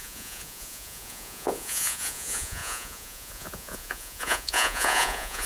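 Balsa wood wing tab rubbing and scraping against the paper body tube as it is worked into its slot, with one sharp tap about one and a half seconds in; the rubbing grows busier near the end.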